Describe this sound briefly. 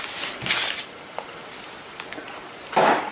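Foil-plastic packaging of a trading-card starter pack crinkling and rustling as it is cut open along the edge with scissors and handled.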